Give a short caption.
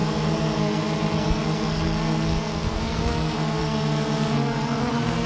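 Quadcopter drone's electric motors and propellers heard through its own camera: a steady whine of several pitches that waver slightly.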